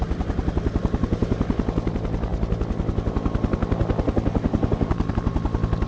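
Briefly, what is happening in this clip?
Helicopter in flight: rotor blades beating fast and evenly, with a steady high whine. It is a helicopter sound track laid on by the broadcaster over the aerial pictures.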